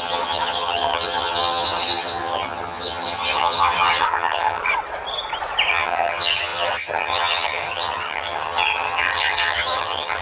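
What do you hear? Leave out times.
Songbirds chirping and singing over one another, a busy chorus of short calls and rapid trills.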